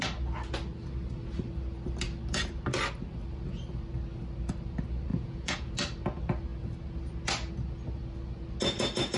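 A spoon stirring chicken strips and queso in a frying pan, with scattered clicks and knocks against the pan. About eight and a half seconds in comes a quick run of about ten sharp taps on the pan.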